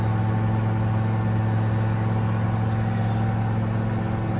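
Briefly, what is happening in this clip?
Magni M24 Orion gyroplane's Rotax flat-four engine running at takeoff power through the takeoff roll and climb-out, a loud steady drone.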